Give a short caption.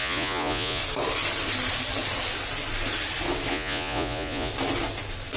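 Metal spatula stirring and scraping a wet onion-and-spice masala around a metal kadai, over a steady sizzle of frying.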